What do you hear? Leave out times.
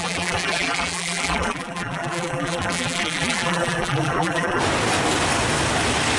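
Roadside traffic: heavy trucks and motorcycles passing, a steady mix of engine and tyre noise.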